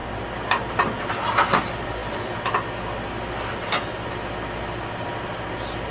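Several short clicks and knocks in the first four seconds as a metal speed square and a wooden board are shifted and set down on a slatted table, over a steady background hum.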